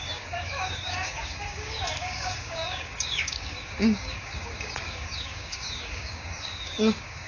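Chickens clucking in the background, with many short, high, falling chirps repeating throughout. Two louder low clucks come about four and seven seconds in, and a single sharp click about five seconds in.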